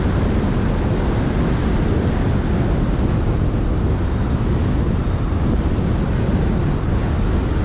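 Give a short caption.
Steady road noise of a car driving at speed: tyre rumble on asphalt with wind on the microphone.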